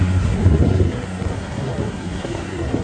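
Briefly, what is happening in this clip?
Kubota DC70 Plus combine harvester working while it cuts rice: a steady diesel engine hum together with the noise of the cutter and threshing machinery.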